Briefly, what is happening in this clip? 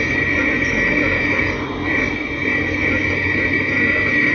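Audio from a home-built crystal radio tuned between stations after a wave trap coil has nulled a strong station.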